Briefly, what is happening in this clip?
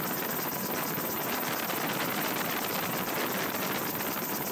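Loud, steady cabin noise of a light aircraft in flight, heard from inside, with a thin steady whine running through it.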